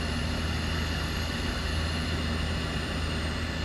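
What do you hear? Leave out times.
Steady drone of a tow plane's propeller engine heard from inside a glider's cockpit during an aerotow climb, over the rush of air across the canopy.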